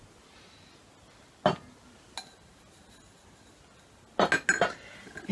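China and glassware clinking as pieces are set down and moved on a crowded table: one sharp clink about one and a half seconds in, then a quick run of clinks near the end.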